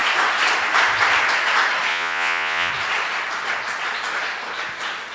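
Congregation applauding, the clapping dying down over the last couple of seconds.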